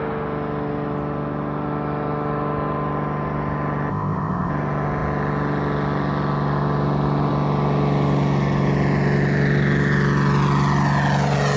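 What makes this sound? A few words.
airplane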